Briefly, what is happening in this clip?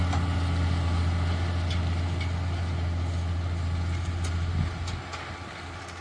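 John Deere 6190R tractor's six-cylinder diesel engine running steadily under load as it pulls a Horsch Joker disc harrow through stubble.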